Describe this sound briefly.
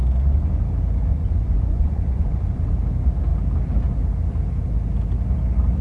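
HMMWV M998's diesel V8 running steadily under way on a dirt road, heard from inside the open cab as a low drone whose pitch shifts a little with speed.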